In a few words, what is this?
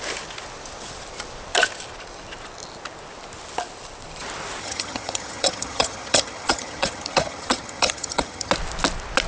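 wood chopping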